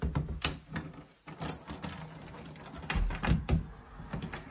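A ring of old keys jangling and clicking against a metal keyhole plate as keys are tried in a wardrobe door lock, with irregular metallic clicks and a brief pause about one and a half seconds in.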